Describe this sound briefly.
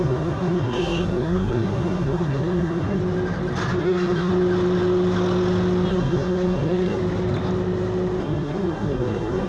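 Road noise heard from inside a moving vehicle: a steady engine drone with tyre and wind noise.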